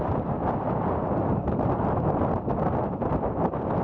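Strong wind buffeting the microphone in a steady rumble, with the receding steam locomotive 46115 Scots Guardsman and its train working uphill into a head wind beneath it.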